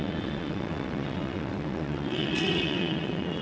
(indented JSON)
{
  "title": "Domtex building, Hamra, Lebanon - Beirut Apartment walk",
  "date": "2004-03-11 12:10:00",
  "description": "walking through empty apartment, car horns. Binaural recording, DPA mics",
  "latitude": "33.90",
  "longitude": "35.48",
  "altitude": "67",
  "timezone": "Asia/Beirut"
}